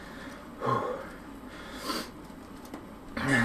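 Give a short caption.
A man breathing hard from the effort of pedalling an exercise bike: three short voiced exhalations.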